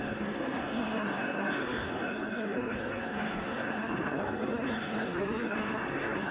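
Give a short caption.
CN freight train's cars rolling past close by: a loud, steady rumble and rattle of steel wheels on rail, with a high-pitched wheel squeal that keeps coming and going.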